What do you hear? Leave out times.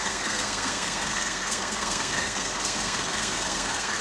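IFA S4000 truck's four-cylinder diesel engine running steadily and loudly, having just caught on a cold start.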